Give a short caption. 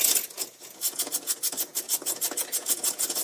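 Metal nut being turned off a threaded stud by hand to free a fluorescent fixture's ballast.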